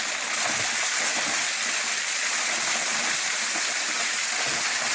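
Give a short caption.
Small tributary waterfall splashing steadily, its thin flow of water falling between icicles onto ice and rock in deep winter.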